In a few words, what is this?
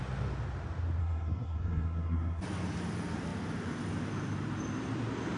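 traffic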